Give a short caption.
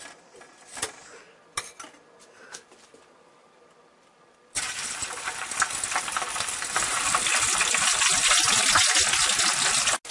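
Battered king prawns stuffed with bacon deep-frying in a pot of hot oil.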